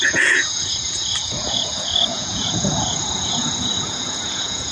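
Night chorus of crickets and other insects trilling steadily, with one short noise about half a second in.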